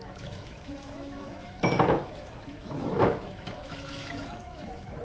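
Water running from a kitchen tap into a sink while dishes are washed by hand, with two louder splashes about one and a half and two and a half seconds in.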